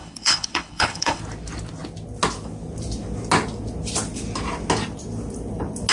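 Metal spoon stirring thick chili seasoning paste in a ceramic bowl, clinking sharply against the bowl in irregular taps about once a second.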